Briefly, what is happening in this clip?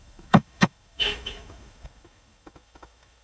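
A few sharp computer mouse clicks.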